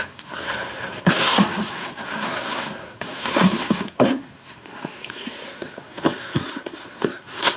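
Cardboard shipping box being handled and opened by hand: irregular rustling and scraping of cardboard with several sharp knocks, the loudest about a second in.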